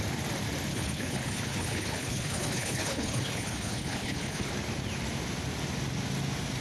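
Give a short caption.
Steady road traffic noise from the engines of cars waiting and moving on a city street, with indistinct voices in the background.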